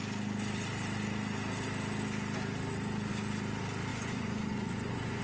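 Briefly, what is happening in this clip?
Engine of a hired garden wood chipper/shredder running steadily and loudly.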